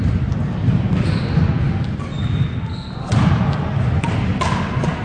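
Badminton hall din: sneakers squeaking on the wooden court floor and sharp racket hits on shuttlecocks. The hits come thicker from about three seconds in, over a rumble of echoing voices in the gym.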